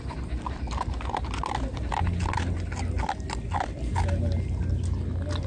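A dog eating dry kibble from a metal bowl, with irregular sharp crunches at about two a second as it chews. A low steady rumble runs underneath.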